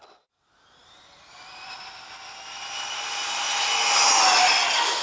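ARRMA Typhon 6S BLX RC buggy on a full-throttle speed pass, its brushless electric motor whining ever louder as it races in. The whine is loudest about four seconds in, dips slightly in pitch as the buggy goes by, then fades.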